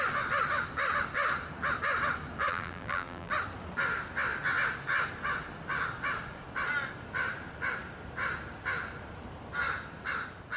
5 Krähen, die sich gegenseitig um das beste Revier in den Bäumen streiten.
Aufnahme mit Zoom H-1.
Standort der Aufnahme:
N51° 07.300 E006° 44.527
Neuss, Germany, March 2012